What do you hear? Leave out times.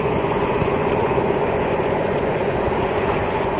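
Steady wind noise on the microphone.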